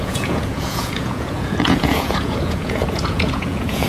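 A French bulldog puppy eating from a metal bowl: faint, irregular chewing and licking with small clicks against the bowl.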